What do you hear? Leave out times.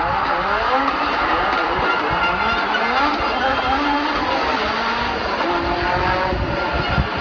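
Turbocharged five-cylinder engine of an Audi Sport Quattro rally car revving hard, its pitch rising and falling again and again as it is driven flat out, with tyres squealing as the car slides.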